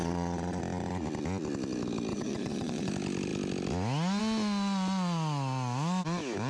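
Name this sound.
chainsaw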